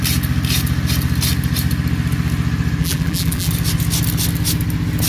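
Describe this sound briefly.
A blade slicing through cabbage, shredding it into thin strips: a run of crisp, irregular cutting clicks. Under it, a steady low motor-like hum runs throughout.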